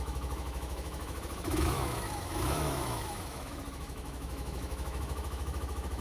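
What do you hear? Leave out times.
Hero Super Splendor 125 BS6's single-cylinder fuel-injected engine idling, heard at the exhaust.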